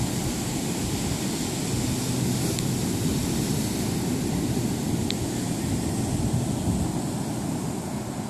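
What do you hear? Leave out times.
Ocean surf washing onto a sandy beach.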